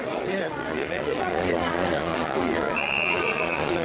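Several people chattering at once, overlapping voices, with a short steady high-pitched tone near the end.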